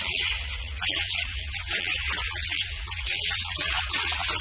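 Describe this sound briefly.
A lecturer's voice, badly distorted: thin and hissy, with most of its sound high up and its loudness rising and falling like continuous talk. A steady low hum runs under it.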